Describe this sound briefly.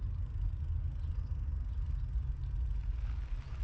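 Wind rumbling and buffeting on the microphone.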